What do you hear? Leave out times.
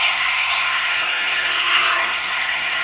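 Small electric motor of model railway equipment whining steadily, with several steady tones on top.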